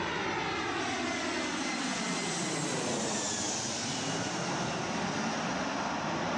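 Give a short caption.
Airbus A319's twin CFM56 turbofan engines passing low overhead on final approach.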